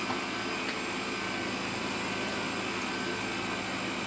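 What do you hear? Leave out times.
Electric stand mixer with a meat-grinder attachment running steadily while mincing meat through the grinder plate.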